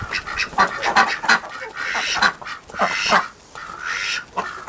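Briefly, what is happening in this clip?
A flock of domestic ducks quacking, with many short calls overlapping throughout.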